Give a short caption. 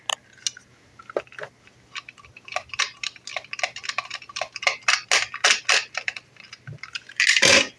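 Small clicks and taps of a plastic toy train truck being handled and worked with a small screwdriver.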